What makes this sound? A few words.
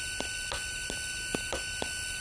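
footsteps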